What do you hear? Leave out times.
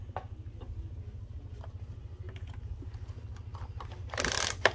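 Pull-cord starter of a Stihl FR 2602 backpack brush cutter's 26 cc two-stroke engine being yanked.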